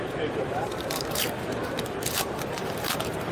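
A trading-card pack's wrapper being torn open by hand, giving a few short sharp crackles over steady background chatter.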